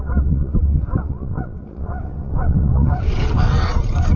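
Geese honking over and over, short calls one after another, over the low rumble of wind on the microphone. About three seconds in a rushing hiss joins them for a second or so.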